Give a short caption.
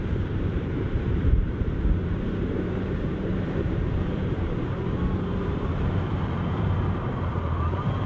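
Case IH Optum 300 tractor's six-cylinder diesel engine running hard under heavy load as it drags a loaded silage trailer through deep mud.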